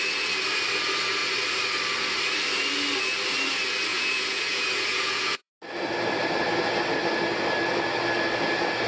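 Countertop blender motor running steadily with a whine on top, mixing cake batter. The sound cuts out for a moment about five seconds in, then the blender runs on with a lower, steadier whine.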